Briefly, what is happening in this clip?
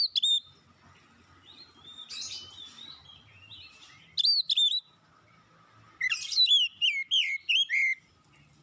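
Oriental magpie-robin singing.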